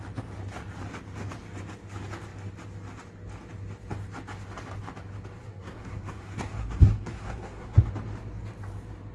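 Paper towel crinkling and patting as a raw fish fillet is dabbed dry by hand on a cutting board, with two dull thumps about a second apart late on, over a steady low hum.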